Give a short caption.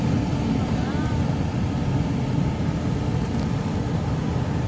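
Steady road and engine noise of a car being driven, heard from inside its cabin: an even low rumble with no change in pace.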